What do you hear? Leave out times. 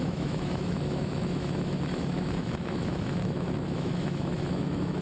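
DJI Phantom quadcopter's electric motors and propellers running, recorded by the camera on board: a loud, steady buzzing hum with wind noise on the microphone.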